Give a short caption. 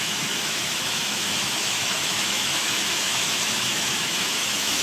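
KATO model trains running on Unitrack: a steady high hiss of wheels and small motors with a faint low hum, swelling slightly a few times.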